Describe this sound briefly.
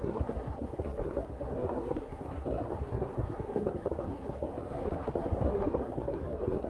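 Ford F-150 pickup driving slowly on a dirt forest road: a steady rumble and hiss of the tyres on the gravel surface and the engine.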